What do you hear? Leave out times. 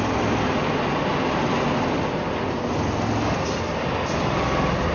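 Steady mechanical drone of garment-factory machinery running, with a constant hum and faint occasional clicks.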